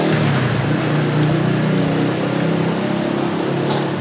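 Steady city street traffic noise: the engines of passing cars and motorbikes running, with a constant hum and no single event standing out.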